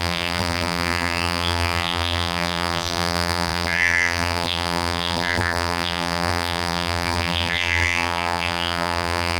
桃米社區工坊, Puli Township, Nantou County - Birds and Traffic Sound
Birds singing, Traffic Sound
Zoom H2n MS+XY